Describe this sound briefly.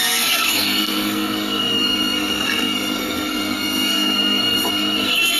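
Radio-controlled Hitachi 870 model excavator working, its motors giving a steady high whine.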